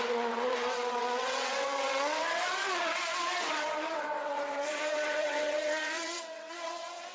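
Suzuki-engined Fiat 126 slalom car revving hard, its high-pitched engine note climbing and falling repeatedly as the driver accelerates and lifts between cones. It fades near the end.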